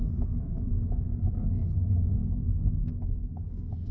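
A car's indicator clicking steadily, about three clicks a second, over the low rumble of road and engine noise inside the cabin.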